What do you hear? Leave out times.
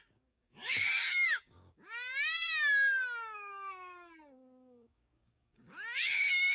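Domestic cat meowing over and over: about nine long, drawn-out meows with short pauses between, several of them sliding down in pitch.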